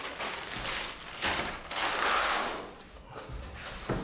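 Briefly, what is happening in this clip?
A plastic packaging bag crinkling and cardboard box packing being handled and shifted, with a couple of short thuds.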